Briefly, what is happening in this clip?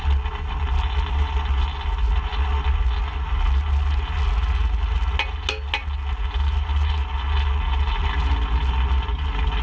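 ATV engine running steadily during a trail ride, under a heavy low rumble.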